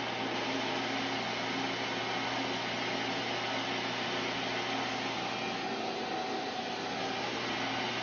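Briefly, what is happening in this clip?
Metal lathe running steadily with a steel part spinning in its 4-jaw chuck.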